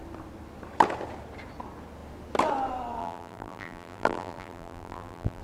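Tennis rally on a clay court: racket strikes on the ball about every second and a half, four in all. A player lets out a short falling grunt with every other stroke.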